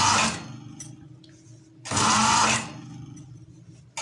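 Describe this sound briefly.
Electric sewing machine stitching in short runs.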